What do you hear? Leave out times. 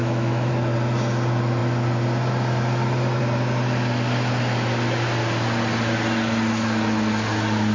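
Heavy diesel truck engines running with a steady low hum as trucks drive past on the road.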